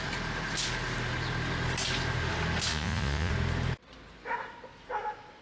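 A steady low mechanical hum with three sharp clicks, cutting off suddenly about four seconds in. Then a dog barks twice, shortly.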